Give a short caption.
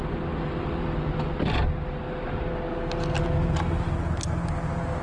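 Pickup truck engine running at low speed with tyre and road noise on a gravel road, and a few small ticks from loose gravel.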